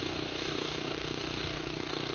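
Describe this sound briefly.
Turbocharged 10-horsepower Kohler diesel engine held at high revs, spinning the go-kart's rear tires in a smoking burnout through a CVT torque converter. The engine note stays steady.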